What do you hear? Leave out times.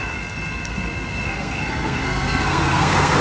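A diesel locomotive's multi-tone air horn on a BNSF SD70ACe leading a coal train sounds a series of blasts, mostly long ones with a few short ones: the grade-crossing warning as the train approaches.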